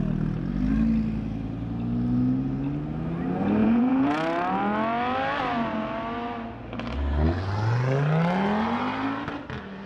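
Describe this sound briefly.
High-performance car engines accelerating hard, several separate pulls each rising steeply in pitch.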